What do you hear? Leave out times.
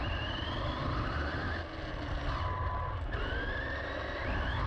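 Radio-controlled off-road buggy's motor and gears whining, rising in pitch each time it accelerates down a straight, several times over, with a steady rumble and rattle from the tyres and chassis on the dirt track.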